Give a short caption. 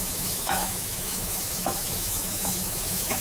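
Chopped onions sizzling as they are sautéed in hot mustard oil in a nonstick kadai. A wooden spatula stirs them, with short irregular clicks and scrapes against the pan.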